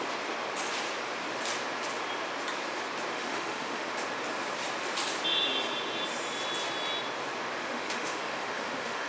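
Steady hiss of background room noise, with a few faint clicks and a brief high, thin squeak about five and a half seconds in.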